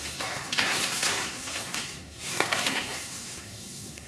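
Sheets of paper rustling and sliding over a piano lid as they are laid out, in a few soft swishes of about half a second each.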